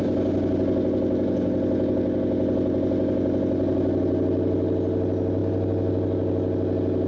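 2004 Ford Mustang SVT Cobra's supercharged 4.6-litre V8 idling steadily through its aftermarket exhaust, just after being started.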